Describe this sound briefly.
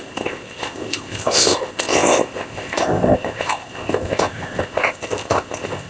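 Close-miked mouth sounds of a person eating rice and meat curry by hand: chewing and lip smacking, heard as irregular wet clicks and smacks.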